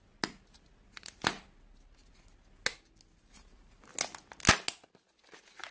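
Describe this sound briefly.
Foil wrappers of Kinder Joy eggs being torn open and crinkled by hand: irregular crisp rustling broken by sharp clicks.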